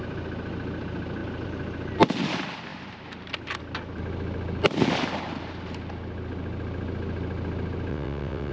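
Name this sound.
gunshot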